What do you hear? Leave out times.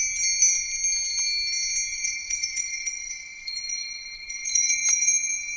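A set of Japanese wind chimes (Myōchin fire-tongs chimes, a Nanbu cast-iron chime, a Nōsaku chime and a sanukite stone chime) ringing together in the breeze, with many light overlapping strikes and clear, long-sustained high tones.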